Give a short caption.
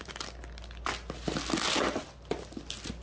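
Cardboard box and bubble-wrap packaging handled and torn open by hand: irregular crinkling, rustling and tearing, with a utility knife slicing through the bubble wrap.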